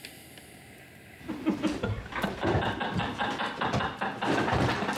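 Men laughing heartily, starting about one and a half seconds in after a hushed moment and going on in quick, repeated peals.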